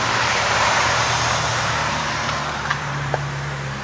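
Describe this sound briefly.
Road traffic going past: a rush of tyre and engine noise that swells and fades.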